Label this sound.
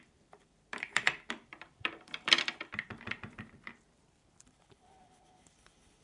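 ink blending brush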